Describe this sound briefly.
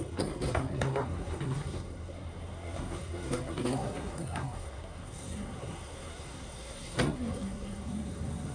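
Caterpillar 336 Next Gen hydraulic excavator digging clay and rock: a steady diesel engine drone under a hydraulic whine that rises and falls as the arm moves, with scraping and knocks of the bucket in the rock.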